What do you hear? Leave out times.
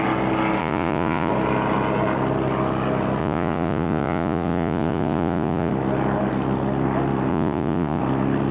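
Racing plane's piston engine and propeller passing at speed.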